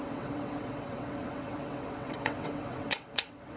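Rotary range selector switch of a Conar Model 211 vacuum-tube voltmeter being turned, three short clicks in the second half over a steady low hum.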